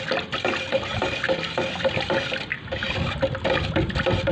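A flat stick stirring epoxy primer and its catalyst in a 4-litre metal paint can. The thick liquid sloshes and the stick scrapes the can in repeated strokes, a few a second.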